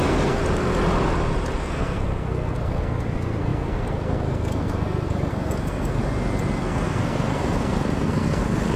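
Steady low rumble of road-vehicle noise, the sound of a moving vehicle on the road.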